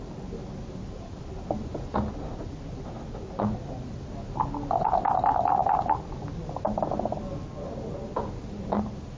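Backgammon checkers and a game clock clicking, single sharp clacks a few times, with a dense rattle of dice shaken in a cup and thrown onto the board lasting about a second and a half, then a shorter rattle and a couple more clicks.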